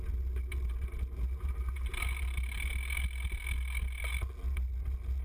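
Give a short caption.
Cyclocross bike ridden fast over a leaf-covered dirt trail, heard from a handlebar-mounted camera: heavy wind buffeting and rumble on the microphone, with constant rattling of the bike over the bumps.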